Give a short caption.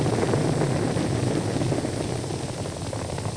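Space Shuttle launch rumble in archival film sound.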